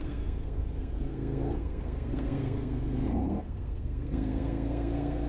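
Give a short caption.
KTM 1190 Adventure R's V-twin engine, breathing through an Akrapovic muffler with its baffles removed, running under load on a dirt trail with the throttle rising and falling.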